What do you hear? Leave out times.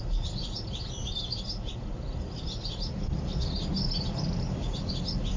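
Small birds chirping and twittering in a dawn chorus: many short, high calls overlapping one another, heard faintly.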